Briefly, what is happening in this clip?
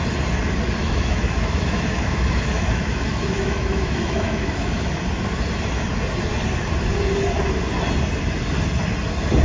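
Coal train hopper wagons rolling past: a continuous rumble and clatter of steel wheels on rail, with brief wheel squeals now and then.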